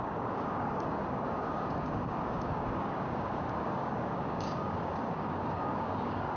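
Steady outdoor background noise, a dense even rumble without speech, with one faint sharp click a little under four and a half seconds in.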